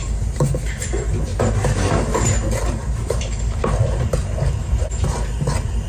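Wooden spoon stirring and mashing a thick mixture of half-frozen chopped strawberries, cranberries and sugar in a pot, with irregular soft knocks and scrapes of the spoon against the pot; the sharpest knock comes about three and a half seconds in.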